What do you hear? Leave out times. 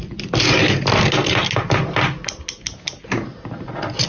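Small plastic dolls and their soft plastic snap-on dresses handled by hand: irregular clicks and taps, with short bursts of scratchy rustling as dresses are pulled off and dolls are set down on a table.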